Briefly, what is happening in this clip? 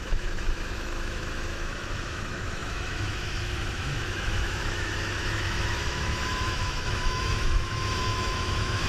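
Go-kart engine running at speed, heard from the driver's seat over a heavy low rumble of wind on the microphone.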